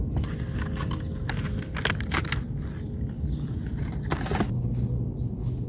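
Hand trowel scraping and digging into loose garden soil, with rustling as a small plant's root ball is handled and set into the hole. There are a few short crunchy scrapes about two seconds in and one longer one past the four-second mark.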